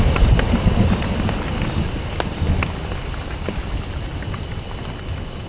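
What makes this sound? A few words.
thunderstorm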